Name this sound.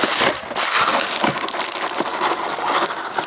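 packing paper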